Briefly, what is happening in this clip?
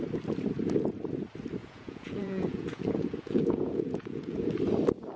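Wind buffeting the microphone over heavy rain, gusting unevenly.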